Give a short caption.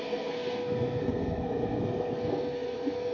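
Underwater sound of a small ROV's electric thrusters running: a steady motor whine over a churning water hiss, with a few surges of low rumbling as the thrusters push harder.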